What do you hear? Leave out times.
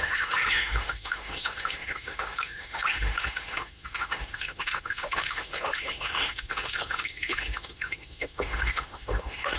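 Water dripping and trickling into a pond.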